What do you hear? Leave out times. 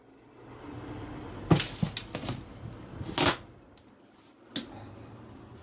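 Sharp plastic snaps and clicks, several in quick clusters, as cutters snip the plastic security seals on roe tubs and the plastic lids are worked open.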